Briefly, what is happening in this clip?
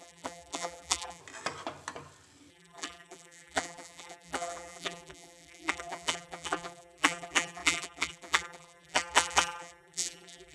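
A stainless steel spatula stirring a thick frying masala paste in a nonstick pan, scraping and tapping against the pan in quick irregular strokes over a light sizzle.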